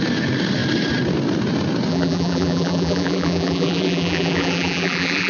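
Jet engine of a jet-powered van running under power with its afterburner lit, a loud steady rushing noise that grows brighter toward the end.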